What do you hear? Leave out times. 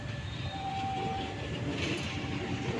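KAI CC 201 diesel-electric locomotive passing close by.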